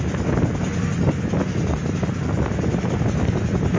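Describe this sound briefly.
Motorboat engine running steadily as the boat travels along the river, with water and wind noise mixed in.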